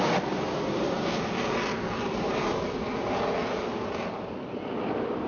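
Loud roar of a military jet aircraft. Its high hiss fades about four seconds in, leaving the lower roar.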